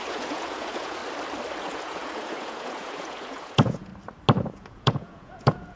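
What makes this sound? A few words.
mallet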